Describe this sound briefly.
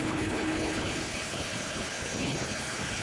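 C-17 Globemaster III jet engines (Pratt & Whitney F117 turbofans) running.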